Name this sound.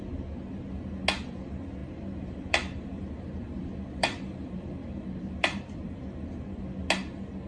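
clicking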